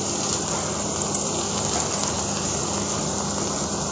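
Chicken pieces frying in butter in a pan over a low flame: a steady, quiet sizzle.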